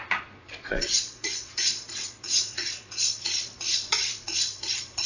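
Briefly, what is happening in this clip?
Chef's knife being honed on a steel.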